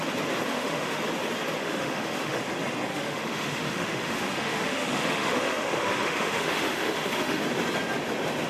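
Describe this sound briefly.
Norfolk Southern freight train's hopper cars rolling steadily past, wheels running on the rails.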